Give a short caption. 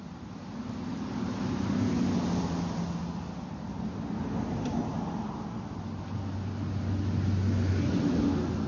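Road traffic passing on a highway.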